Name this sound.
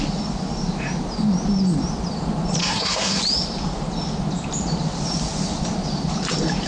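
fish splashing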